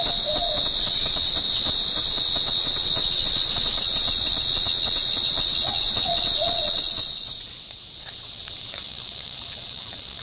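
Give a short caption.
Night-time tropical rainforest insect chorus.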